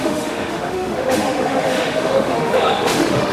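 Indistinct chatter of a crowd in a large, echoing hall, with three sharp smacks, near the start, in the middle and near the end.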